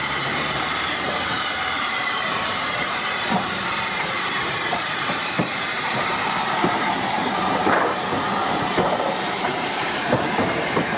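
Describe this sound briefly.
Southern Railway U class 2-6-0 steam locomotive No. 1638 running slowly past at close quarters, with a steady hiss of leaking steam.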